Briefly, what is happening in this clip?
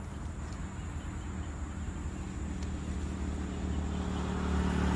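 Road traffic: several motor vehicles pass one after another, each swelling and fading, over a steady low engine hum.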